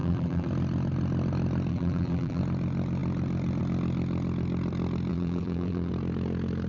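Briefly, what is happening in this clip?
Supermarine Spitfire Mk.XVIIIe's Rolls-Royce Griffon V12 running at low power while the fighter taxis, a steady low propeller-engine drone.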